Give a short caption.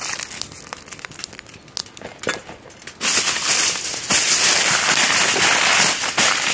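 Aluminium foil being crumpled and folded by hand, crinkling in spells.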